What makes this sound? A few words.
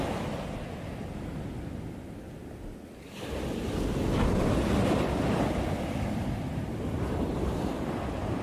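ocean surf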